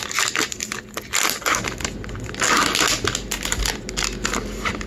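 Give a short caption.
A foil trading-card pack wrapper crinkling and crackling as it is torn open and peeled apart by hand.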